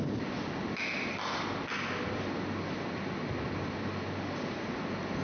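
A low thump, then three short sharp knocks within the next two seconds, the first with a brief high ring. After that, a steady even noise of a large room continues.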